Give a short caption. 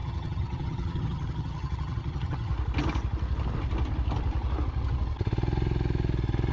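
Royal Enfield Scram 411's single-cylinder engine running at low revs with a steady, even pulse, heard from the rider's seat.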